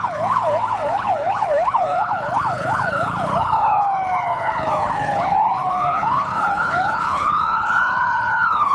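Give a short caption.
Several fire engine sirens sounding together.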